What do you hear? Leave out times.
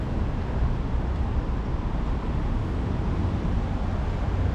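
Steady road-traffic rumble from passing vehicles.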